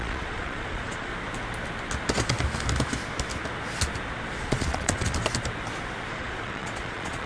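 Typing on a computer keyboard: two short bursts of key clicks, about two seconds in and again about four and a half seconds in, over a steady faint hiss.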